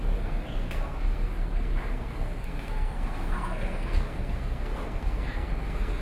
Taichung Station, Taiwan - soundwalk
Arrive at the station, After the underpass, Then out of the station, Zoom H4n+ Soundman OKM II
Zhong District, Taichung City, Taiwan, 8 October 2013, 10:57